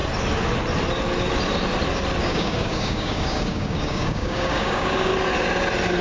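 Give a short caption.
Diesel engines of garbage trucks running as they drive past, the engine pitch rising and falling as they pull away.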